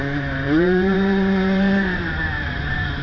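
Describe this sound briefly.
An engine revving.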